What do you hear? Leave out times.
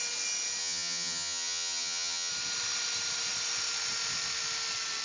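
Handheld die grinder running at a steady high whine over a strong hiss while polishing the steel cavities of an injection mould die.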